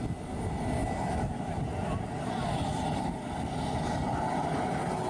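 Military jet aircraft flying over the air base, a loud steady engine noise.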